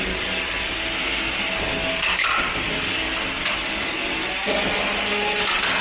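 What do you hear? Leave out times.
Antweight drum-spinner combat robot fighting.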